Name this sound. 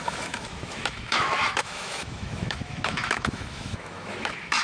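skateboard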